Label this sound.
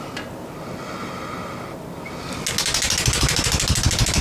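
marker on glass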